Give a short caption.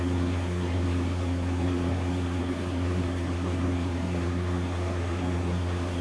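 Steady low machine hum, like a motor or fan running, with a faint even hiss over it.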